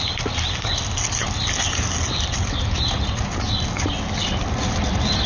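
Dog licking peanut butter off a plastic-wrapped canvas: a steady run of wet tongue laps and smacks on the plastic film, about two a second, over a low steady rumble.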